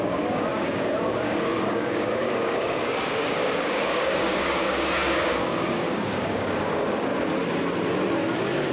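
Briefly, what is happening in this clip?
Several Super Late Model dirt-track race cars' V8 engines running hard as the pack races around the oval. The engine noise swells and eases as the cars pass.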